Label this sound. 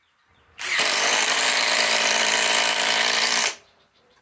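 impact driver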